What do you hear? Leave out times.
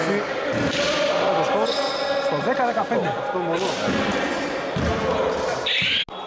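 Indoor basketball game: the ball bouncing on the hardwood court, sneaker squeaks and players' and coaches' shouts, all echoing in a large gym.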